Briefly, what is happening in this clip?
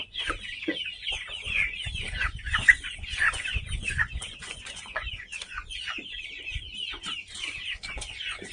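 A flock of young kampung chickens peeping and clucking all at once, many short, high, falling calls overlapping, as hungry birds wait to be fed.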